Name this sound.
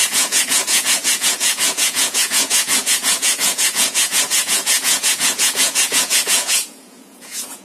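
sandpaper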